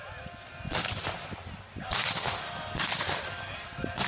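Three revolver shots fired from horseback, each a sharp crack, about a second apart. This is cowboy mounted shooting, where single-action revolvers loaded with blank cartridges are fired at balloon targets on cones.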